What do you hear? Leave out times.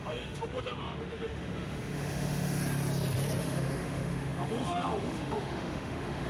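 City road traffic: cars passing on a wide street.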